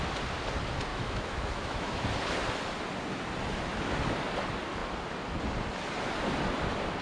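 Sea waves breaking and washing up on a beach in slow swells, with wind buffeting the microphone.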